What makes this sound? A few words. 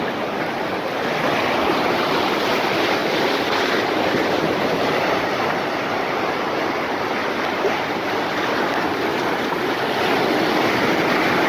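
ocean surf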